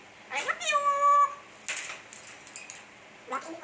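African grey parrot giving a drawn-out call, rising and then holding a steady note, about half a second in. A sharp click follows, and a shorter rising call comes near the end.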